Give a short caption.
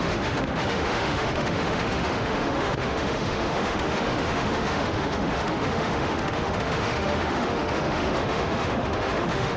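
Loud, steady rushing noise of a sleeper train running at speed, heard at the carriage window, with wind buffeting the microphone.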